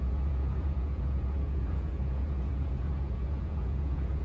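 Cabin noise of a Yui Rail monorail car under way: a steady low rumble with an even hiss above it.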